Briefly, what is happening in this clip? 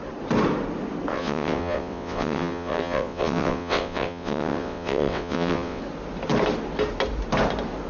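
Footsteps on an iron footbridge.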